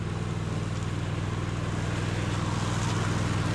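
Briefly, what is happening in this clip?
Toro TimeCutter MR 4275 MyRIDE zero-turn mower running steadily while mowing tall grass, its engine drone unbroken.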